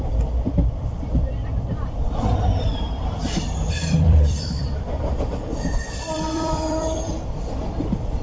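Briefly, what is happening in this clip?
Express train running at speed on an electrified line, the coach rumbling steadily.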